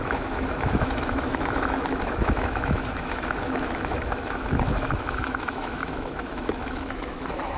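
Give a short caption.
Haibike electric mountain bike ridden over a trail: a steady motor hum over tyre rolling noise, with small knocks and rattles from bumps. Wind buffets the microphone.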